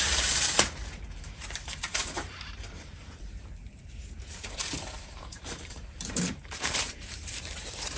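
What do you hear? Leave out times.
A plastic comb drawn through stiff, mousse-set wig hair while hands smooth it down.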